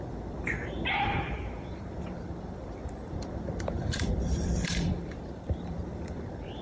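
Beagles baying on the track, a few short pitched bawls about half a second in and a fainter one near the end. A sharp crack, the loudest sound, comes a little past halfway, with a smaller click just before it.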